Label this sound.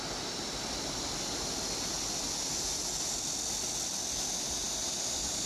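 cicadas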